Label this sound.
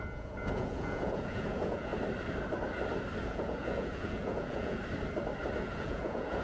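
level crossing bell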